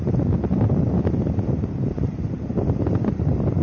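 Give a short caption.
Wind buffeting the microphone: a loud, uneven low rumble that gusts throughout.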